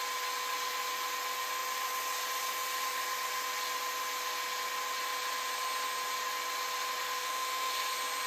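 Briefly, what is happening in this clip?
Belt sander switching on.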